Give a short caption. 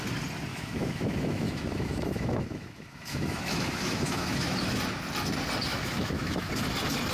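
Motorcycles and a heavy truck driving over a railway level crossing close by: several engines running.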